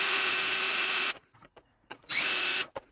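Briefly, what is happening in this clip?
Cordless drill driving a spot weld cutter into the spot welds of a BMW E30's steel front core support.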